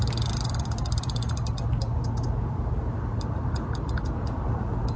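Fishing reel clicking while a hooked carp is played: a fast run of sharp clicks for about the first second, then slower, scattered clicks, over a steady low hum.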